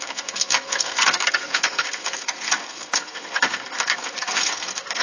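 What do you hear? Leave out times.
Sped-up time-lapse sound of a laptop being reassembled by hand.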